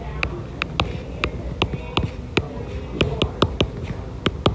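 Stylus tapping on a tablet's glass screen while handwriting: about fifteen sharp ticks at irregular spacing.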